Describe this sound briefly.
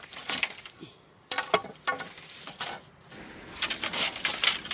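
Hand saw cutting through dry bamboo poles, in spells of quick back-and-forth strokes with short pauses between.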